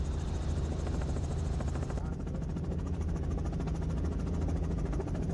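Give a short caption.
Helicopter rotor and engine running steadily, heard from on board during flight: a loud low hum with a rapid rotor pulse.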